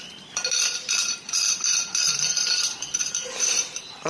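Phu Quoc ridgeback puppy eating from a stainless steel bowl: its muzzle and teeth knock against the metal, giving a run of uneven clinks with a light ringing note, a few each second.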